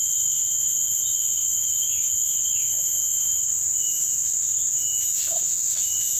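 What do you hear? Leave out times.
Steady high-pitched drone of insects in tropical forest.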